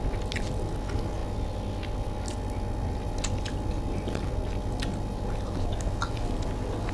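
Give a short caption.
A person chewing food, with scattered small clicks, over a steady low hum.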